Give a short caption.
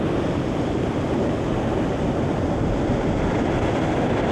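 Surf washing up a sand beach and over low rocks: a steady rush of breaking water that swells and eases with each wave.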